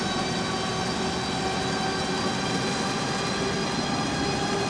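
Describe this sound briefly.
Web offset printing press running: a steady mechanical drone with a whine of several tones that rises slowly in pitch.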